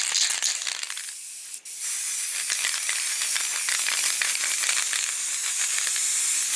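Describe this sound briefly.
Aerosol spray can of grey primer hissing in long sprays.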